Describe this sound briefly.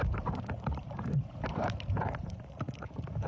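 Underwater sound picked up by a submerged camera while snorkeling: muffled water rushing and sloshing low down, with frequent sharp clicks and crackles.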